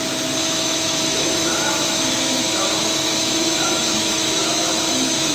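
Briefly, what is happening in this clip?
A Mazak Quick Turn Nexus 350M CNC lathe running under power: a steady machine hum and hiss with a few unchanging whining tones.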